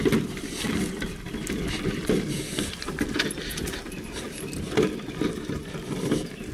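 An empty wheelbarrow rolling over a rough dirt track, rumbling and rattling, with a sharp knock about two seconds in and another about four and a half seconds in.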